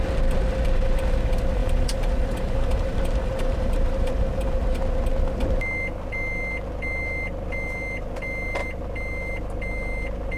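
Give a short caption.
Camper van driving on a wet road, heard from inside the cab: steady engine and tyre noise.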